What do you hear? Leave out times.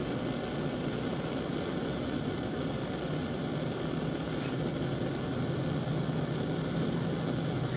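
Small butane blowtorch on a gas cartridge burning with a steady, unbroken hiss of the flame.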